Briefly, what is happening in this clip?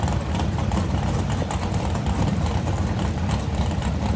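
Drag cars' engines idling with a steady low rumble while staged at the starting line.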